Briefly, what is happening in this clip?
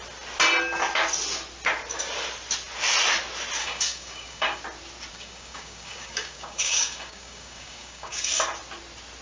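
Hand tools clinking and scraping on metal while working at the joint of a Dodge 360 engine and 727 automatic transmission, in irregular clicks and short scrapes.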